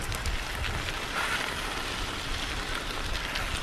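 A steady hiss of fine, close-set crackles, a rain-like noise bed.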